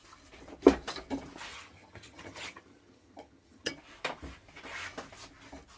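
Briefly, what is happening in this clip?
Hand tap cutting a thread into a metal bar, turned back and forth by two adjustable spanners gripping the tap.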